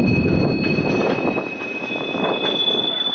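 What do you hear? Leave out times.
Freight tank car wheels squealing against the rail as the car rolls through a hump classification yard.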